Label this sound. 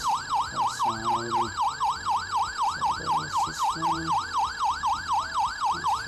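alarm siren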